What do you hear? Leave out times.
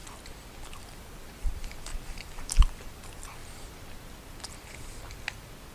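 A man chewing a mouthful of pot roast, potatoes and carrots close to the microphone: frequent wet mouth clicks and smacks.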